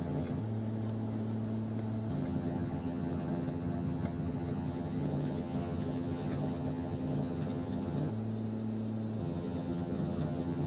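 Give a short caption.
Cabin noise of a Saab 2000 turboprop airliner climbing after take-off: the steady drone of its two Allison AE2100 turboprop engines and six-bladed propellers, a strong low hum with overtones over a wash of airflow noise.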